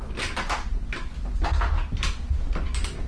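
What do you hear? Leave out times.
Scattered clicks and clatters of small objects being picked up and handled on a countertop, over a steady low rumble.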